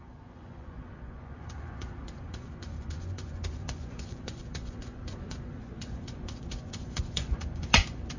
Barber hair brushing.